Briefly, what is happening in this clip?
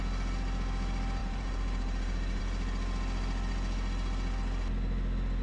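Tractor engine running at steady revs while being driven, a low, even hum with its overtones.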